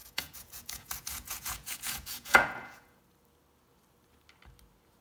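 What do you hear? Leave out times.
A kitchen knife sawing back and forth through tough pomegranate rind in several short bouts of quick strokes, with the blade now and then knocking sharply on a wooden cutting board.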